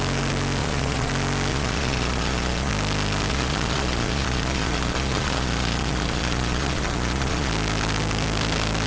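Triumph motorcycle engine running under way at a steady, even speed, recorded from the handlebars, with a constant hiss over it.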